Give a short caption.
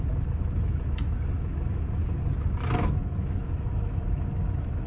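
Honda 150 four-stroke outboard motor running steadily, a low rumble mixed with wind and water noise.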